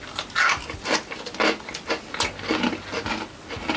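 Crunching of hard, crushed honey mustard pretzel pieces being chewed: a run of irregular crisp crunches about half a second apart.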